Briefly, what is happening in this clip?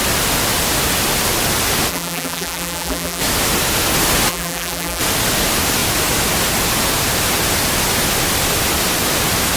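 Loud, steady static hiss like white noise, even across high and low pitches and brightest at the top, with no other sound in it.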